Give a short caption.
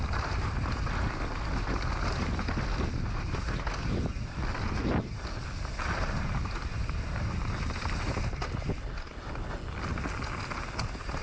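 Wind rushing over an action camera's microphone while a mountain bike descends a dirt trail at speed, with the tyres rolling on the dirt and occasional knocks from the bike over bumps.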